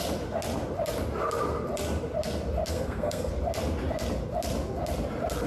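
Jump rope skipping, the rope slapping the concrete floor once per turn in a steady rhythm of sharp clicks, a little over two a second.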